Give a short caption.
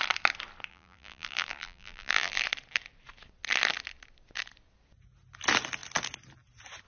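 Dried, paint-coated clay cracking and crumbling as it is squeezed in the hands.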